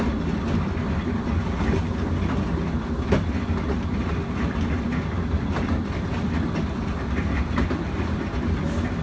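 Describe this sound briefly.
Ride noise of a 15-inch-gauge narrow-gauge railway carriage on the move, heard from inside at the window: a steady rumble of wheels on the track, with scattered faint clicks from the rails.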